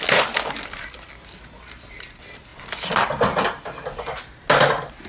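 Small hard plastic toy food pieces clicking and rattling as they are picked out of a clear plastic blister tray, with three louder sharp clicks among softer scattered ones.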